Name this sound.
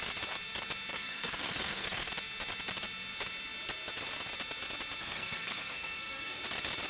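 spray gun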